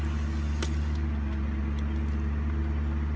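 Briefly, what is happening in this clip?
Steady low drone of a running car, heard from inside its cabin.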